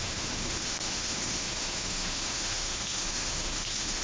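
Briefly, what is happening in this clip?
Steady rain from a 1950s thunderstorm field recording, played back from a vinyl record.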